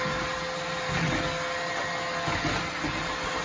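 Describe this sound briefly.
iRobot Roomba 694 robot vacuum running, a steady whirring hum with a held whine from its motor and brushes.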